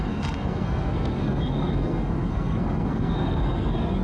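Steady low rumble of a distant Boeing 777-300ER on the runway after landing, blended with city traffic noise, with a faint click about half a second in.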